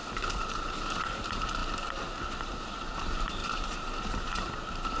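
A wheelchair rolling along a concrete station platform, its frame giving sharp irregular clicks and knocks about once a second over a steady high tone.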